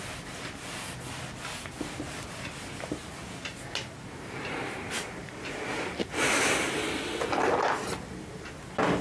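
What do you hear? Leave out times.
Whiteboard duster wiping marker off a whiteboard.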